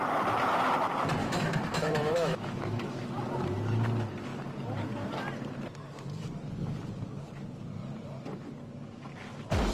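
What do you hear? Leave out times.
Convertible sports car engine running and revving as the car drives.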